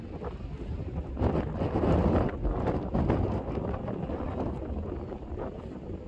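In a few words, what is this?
wind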